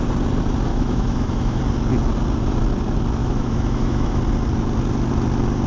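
Suzuki V-Strom 1000 V-twin motorcycle engine running steadily while riding at highway speed, with wind and road noise rushing over the microphone.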